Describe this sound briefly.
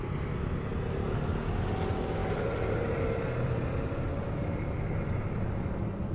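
Motorcycles coming along the road, their engines running and getting a little louder as they approach.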